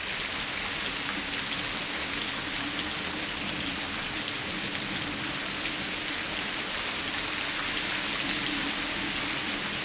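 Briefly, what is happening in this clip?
Steady rain falling on shrubs and a ground of dead leaves: an even, continuous hiss of many drops, with no let-up.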